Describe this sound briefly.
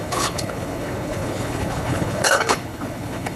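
Pork-wrapped eggplant rolls sizzling steadily in a frying pan.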